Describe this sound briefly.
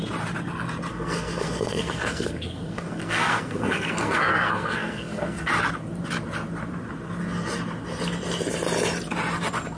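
A person drinking soup from a cup-noodle cup and eating the noodles: scattered sips, slurps, swallows and small clicks, over a steady low hum.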